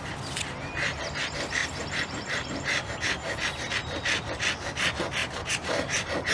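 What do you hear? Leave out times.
Hand pull scraper dragged in quick repeated strokes across an old wooden bench top, scraping off crusted paint and oily crud.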